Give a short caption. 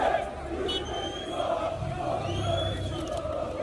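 Large crowd of football supporters chanting and shouting together, a dense wall of many voices. Short shrill sliding tones cut in over the crowd now and then.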